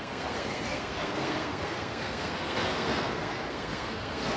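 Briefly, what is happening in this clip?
Freight train of enclosed autorack cars rolling past close by: a steady rumble and clatter of steel wheels on rail, swelling and easing slightly as cars go by, with brief faint high squeaks of wheel on rail now and then.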